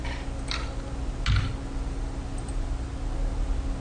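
A few faint computer mouse clicks, the sharpest about one and a half seconds in, over a low steady hum.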